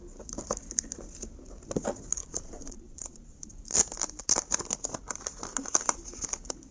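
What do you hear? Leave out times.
Fingers handling and shuffling a small stack of photo prints in plastic wrapping, making faint rustles, scrapes and small ticks.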